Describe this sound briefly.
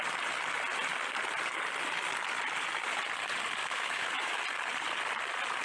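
Steady rushing and gurgling of muddy floodwater pouring down an uncovered garden drain as a rain puddle empties through it.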